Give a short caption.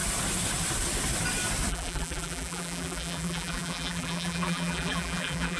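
1923 Lima three-truck Shay geared steam locomotive rolling slowly past with a steady hiss of steam over a low rumble.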